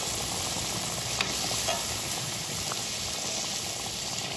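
Plov of rice and water sizzling and bubbling in a hot kazan over a fire, a steady even hiss, with two light clicks about a second and a half and three seconds in.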